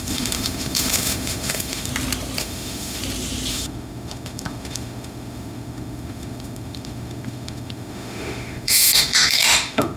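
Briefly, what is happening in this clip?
Kitchen handling sounds: crinkling and squishing of a foil pouch and crisp snips as kitchen scissors cut through fried chicken, many small sharp crackles in a row.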